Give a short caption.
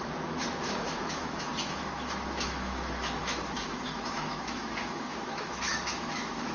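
Kittens suckling from a nursing Somali cat: irregular soft clicking and smacking sounds.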